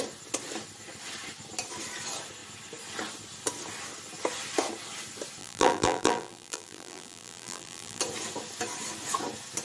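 Diced potatoes sizzling in hot spiced oil in a kadai, browning as they fry, while a spatula scrapes and knocks against the pan to stir them. The scrapes come at irregular intervals, with a cluster of louder ones about five and a half seconds in.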